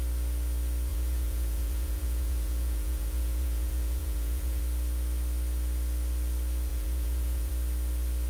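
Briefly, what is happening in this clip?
Steady low electrical hum with a few faint steady tones and a light hiss, unchanging throughout: the recording's background noise, with no speech.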